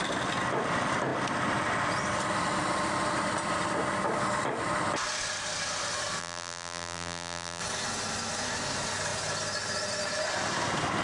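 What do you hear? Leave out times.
Wood lathe spinning a wooden blank while a turning chisel held on the tool rest cuts into it: a continuous scraping hiss with a high ringing squeal.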